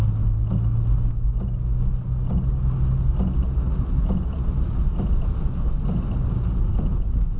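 Cabin sound of a 2008 Volkswagen Polo sedan driving on a wet road in heavy rain: a steady low drone of engine and tyres, with faint irregular taps over it.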